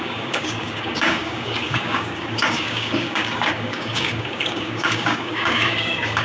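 Metal kitchen utensils and dishes clinking and knocking, about a dozen irregular strikes over a low steady room background, the loudest about a second in.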